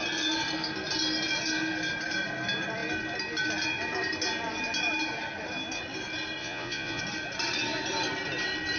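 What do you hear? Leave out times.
Many cowbells ringing together without a break, over a murmur of crowd voices.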